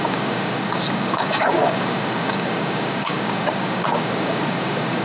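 A handful of light clicks and taps, with a brief crinkle, as two shrink-wrapped cardboard trading-card boxes are handled and turned over, over a faint steady hiss; the sharpest clicks come a little after three and four seconds in.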